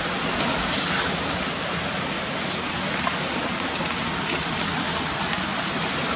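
Blizzard wind blowing steadily, an even rushing noise.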